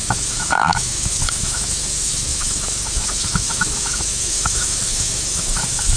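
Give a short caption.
Bath tap running steadily into a bathtub, a constant hiss of pouring water, with a couple of short knocks.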